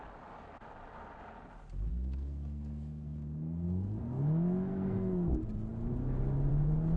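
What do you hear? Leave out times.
Audi S3 Cabriolet's turbocharged 2.0-litre four-cylinder engine driving on snow.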